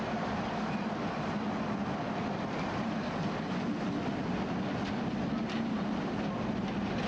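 Covered wagons of a freight train rolling past, a steady rumble of wheels on rail, with a few sharp clicks of wheels over rail joints near the end as the last wagon goes by.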